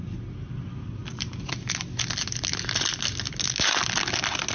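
Foil wrapper of a 2015 Panini Prizm Football card pack crinkling loudly as it is grabbed and torn open, starting about a second in with dense crackling.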